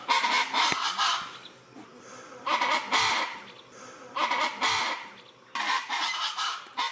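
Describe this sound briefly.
Chaco chachalacas calling in a raucous chorus.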